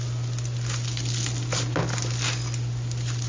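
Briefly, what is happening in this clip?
Cloud slime made with instant snow being kneaded and stretched by hand: a continuous run of soft crackles and tearing snaps, over a steady low hum.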